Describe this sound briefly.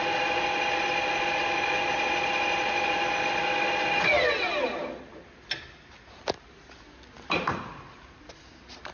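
Bells Blue Line AL-6A-85 six-shaku engine lathe, built 1987, starting its spindle: the headstock gearing comes up to speed with a rising whine and runs steadily with its three-jaw chuck spinning.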